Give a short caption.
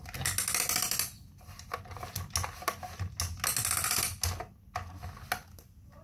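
Plastic jointed arm of a toy robot being turned by hand, its joint clicking in rapid ratchet-like runs.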